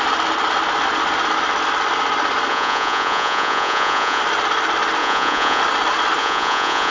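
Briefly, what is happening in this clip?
Longarm quilting machine stitching steadily: the needle runs at a fast, even rate over the continuous hum of the machine's motor.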